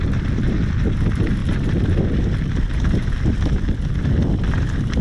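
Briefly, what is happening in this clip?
Santa Cruz Bronson mountain bike descending a rocky singletrack at speed: steady wind rush on the helmet-mounted microphone, tyres crunching over gravel and rocks, and constant knocks and rattles from the bike over bumps.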